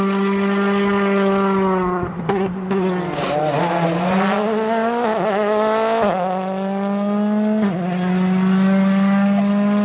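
Turbocharged four-cylinder rally car engines at high revs on a special stage: held at a steady high pitch, then revs rising and falling through braking and downshifts with a few sharp pops, then a car pulling hard with the pitch climbing and dropping at each upshift.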